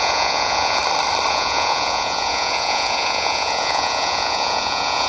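Steady shortwave static hissing from an XHDATA D-808 portable radio's speaker, tuned to 11720 kHz, with no programme audio yet; it starts a moment in.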